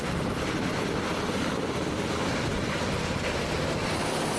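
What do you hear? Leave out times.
Navy MH-60 Seahawk helicopter hovering with a slung cargo load, its rotor beating with a fast, steady chop.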